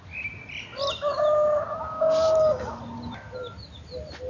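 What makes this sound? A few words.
rooster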